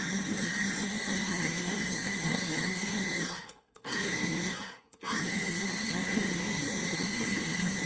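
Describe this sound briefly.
KitchenAid 13-cup food processor running.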